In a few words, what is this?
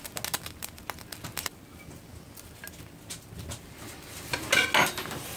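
fire starter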